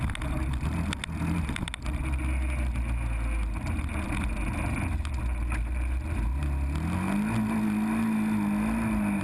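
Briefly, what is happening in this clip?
Suzuki Z400 ATV's single-cylinder four-stroke engine under hard riding, its revs rising and falling several times as the throttle is worked, with a few sharp knocks from the ride.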